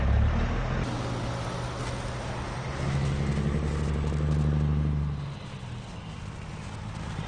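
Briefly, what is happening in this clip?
Diesel semi-truck engines running as the tractor-trailers pull past, with road noise.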